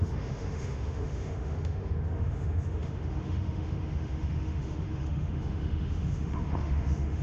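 Low, steady engine rumble of a heavy vehicle crawling in slow traffic, heard from inside its cab.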